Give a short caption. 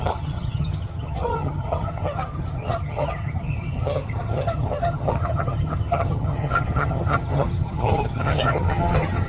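Many birds calling over and over in short, overlapping calls, over a steady low rumble.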